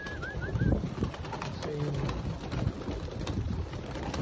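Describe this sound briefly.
A flock of yearling racing pigeons crowding a wooden loft: wings flapping in repeated bursts.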